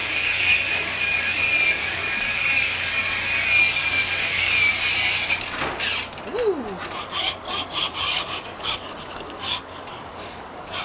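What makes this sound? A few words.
car buffer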